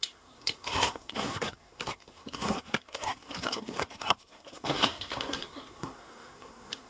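Packing tape on a cardboard shipping box being slit with a small box cutter and ripped open: a run of irregular scraping, tearing and rustling strokes with sharp clicks.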